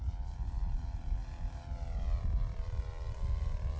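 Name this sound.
model airplane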